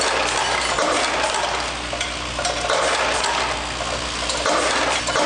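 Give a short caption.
Vibratory bowl feeder of a Delta Counter LCM22 piece-counting machine running: a steady low hum under the constant rattle and clink of brass fittings jostling in the bowl and feeding down the track.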